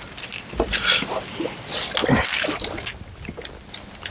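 Small clicks and rustles of a bass being unhooked with pliers in a landing net, with a louder rustle about two and a half seconds in.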